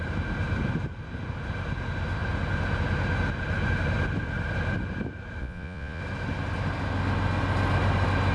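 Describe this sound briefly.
DB class 218 diesel-hydraulic locomotive's V12 diesel engine running at idle with a steady low hum and whine.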